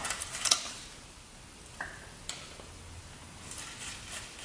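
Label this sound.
carburetor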